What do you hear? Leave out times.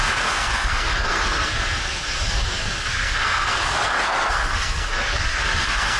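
Wind buffeting the microphone while skiing downhill, over the steady hiss of skis sliding on packed snow.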